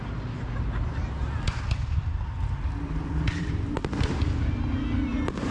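Aerial firework shells bursting overhead: a series of sharp bangs, a pair about one and a half seconds in and a quick cluster around three and a half seconds in, over steady low background noise.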